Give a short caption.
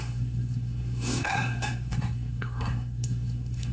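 A few scattered clicks and knocks of a kitchen knife and metal baking tray as a raw rack of lamb is handled and trimmed.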